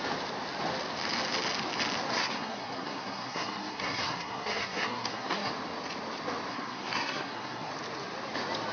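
Steady road traffic noise: a continuous hum of cars passing, with a few faint clicks.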